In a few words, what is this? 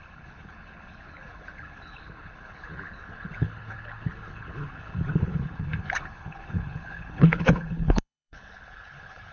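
river water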